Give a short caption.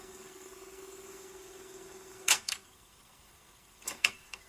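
Clicks and clunks from a Philips N1700-type video recorder as its front controls are operated.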